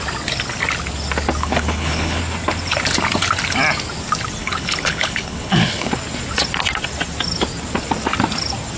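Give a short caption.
Hands groping through shallow muddy water and mud, sloshing and splashing in irregular bursts with small wet squelches.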